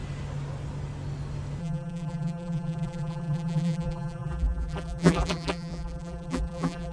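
Parked minivan's engine idling with a steady low hum, switched off about four seconds in. Then come several sharp clicks and knocks of its door being opened.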